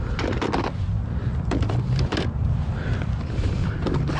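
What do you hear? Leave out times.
Plastic CD jewel cases clacking against each other in a bin as they are flipped through by hand.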